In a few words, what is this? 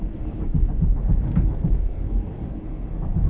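car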